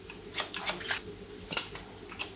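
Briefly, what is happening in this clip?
Barber's scissors snipping through wet, curly hair: faint, sharp cuts in quick, irregular runs.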